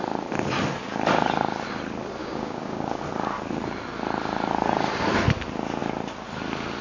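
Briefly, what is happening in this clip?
Tabby kitten purring close up.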